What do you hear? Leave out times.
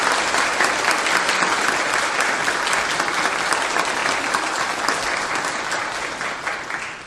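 Congregation applauding.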